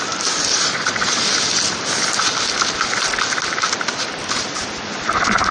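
Rustling and scratching of leather work gloves being handled close to the camera, with scattered small clicks, then a louder, dense scratchy rustle for about a second and a half near the end.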